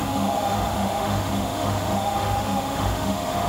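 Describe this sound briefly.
Gorenje WA65205 front-loading washing machine running in its final spin with a king-size duvet in the drum.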